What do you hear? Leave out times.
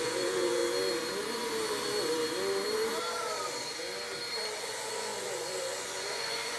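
Bissell PowerForce Compact upright vacuum cleaner running steadily, its motor pitch dipping and recovering again and again over a steady high whine.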